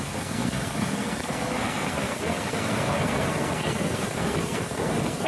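Street noise: steady traffic with faint, indistinct voices in the background.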